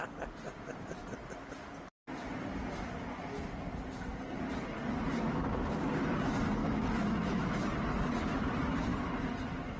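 Street noise with a road vehicle passing: a broad rumbling hiss that swells about halfway through and fades near the end.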